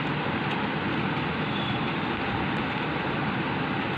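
A steady rushing background noise with no distinct events in it.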